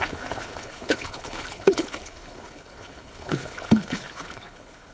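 Tin cans lowered into a large metal stockpot of hot water, knocking against the pot and each other about five times over a watery bubbling that fades near the end.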